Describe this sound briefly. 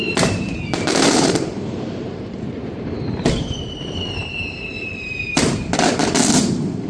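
Daylight fireworks shells bursting into coloured smoke.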